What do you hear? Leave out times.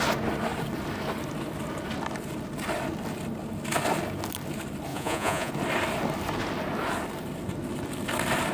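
Charcoal slabs being crumbled and squeezed by gloved hands in a plastic tub, giving gritty crunching and crumbling in irregular bursts.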